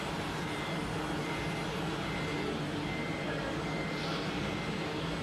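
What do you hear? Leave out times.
Radio-controlled model construction machinery running: a steady low mechanical hum with a high warning beeper repeating over and over, like a reversing alarm.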